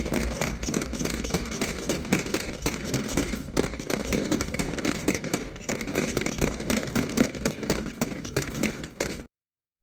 Sound effects > Objects / House appliances
A corn popper push toy. Recorded at Goodwill.